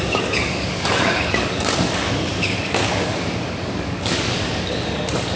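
Badminton rackets striking a shuttlecock in a rally, five sharp hits about a second apart, with short shoe squeaks on the court floor and a steady low hum underneath.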